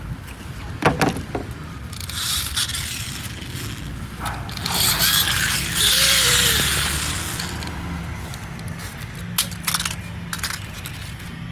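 Handling noises of a small plastic toy car: a few clicks and knocks as it is picked up and turned in the hand, with two stretches of rustling. A single sharp click near the end is the loudest sound.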